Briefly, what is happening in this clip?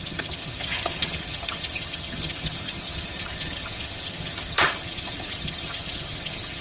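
Sauce simmering in a copper pan over wood embers: a steady sizzling hiss with scattered sharp pops and crackles.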